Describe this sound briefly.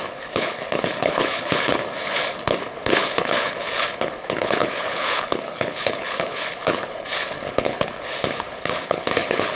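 Aerial fireworks display.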